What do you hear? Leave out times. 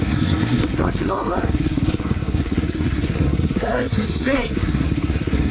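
Husqvarna enduro dirt bike engine running under throttle on a muddy track.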